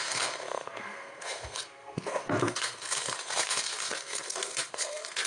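Packing material and cardboard crinkling and rustling as hands rummage in a shipping box, with a quick run of crackles starting about one and a half seconds in.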